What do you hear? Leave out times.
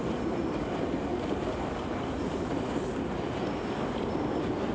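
Eight-car Semboku Rapid Railway 5000-series electric train running along a station platform, with a steady rumble of its wheels on the rails.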